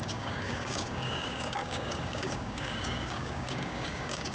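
Scattered light clicks and plastic taps from hands pressing the ignition coil's wiring connector back on, over a faint steady low hum; one sharper click comes a little under two seconds in.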